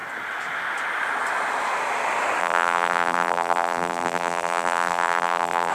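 Steady rushing noise of a passing vehicle, swelling over the first second and then holding.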